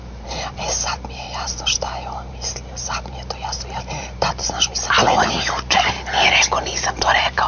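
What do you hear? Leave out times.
Two women talking to each other in whispers.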